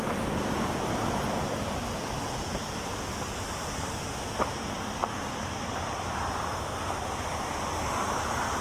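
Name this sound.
cicada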